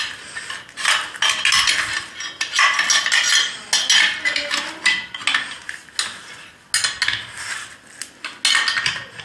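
Metal hand tools and small engine parts clinking and scraping in irregular bursts as a 14 mm spanner is worked on the mower engine's bolts.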